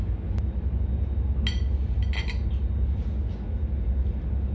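Metal cutlery clinking twice against a ceramic plate, about one and two seconds in, as the fork and knife are set down. Under it runs a steady low rumble of the ship's machinery.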